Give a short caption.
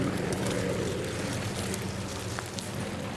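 Steady drone of an aircraft engine, with faint scattered crackling ticks over it.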